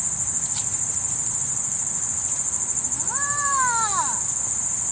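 Steady, high-pitched trilling insect chorus. About three seconds in, a brief wordless call rises and then falls in pitch over it.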